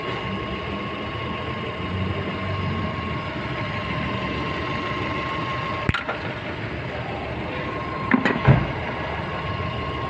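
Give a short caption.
Car engine idling with the air conditioning on, giving a steady grinding whine with hiss from the engine bay, the fault being looked for.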